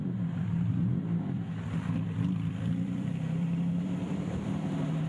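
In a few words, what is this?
car engine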